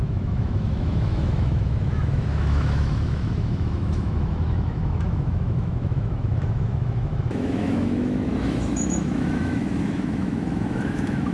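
Riding a two-wheeler through traffic: a loud, heavy rumble of wind and engine. About seven seconds in it drops away suddenly to a lighter, steady engine hum with other traffic around.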